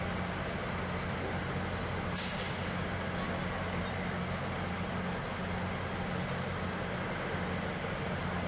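Heavy diesel engines running steadily with a constant low hum, with a short hiss about two and a half seconds in.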